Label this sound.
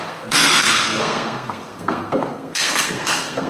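rifle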